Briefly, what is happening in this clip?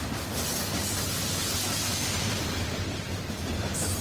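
Long freight train of mixed cars (double-stacked containers, boxcars and tank cars) rolling past close by: a steady rumble and clickety-clack of wheels over the rail joints.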